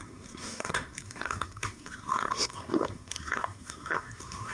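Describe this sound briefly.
Close-miked biting and chewing of a hard, chalky piece, with sharp crunches coming irregularly throughout.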